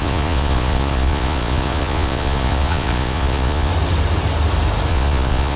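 A steady rushing noise with a low hum, even throughout, and one short light click about three seconds in.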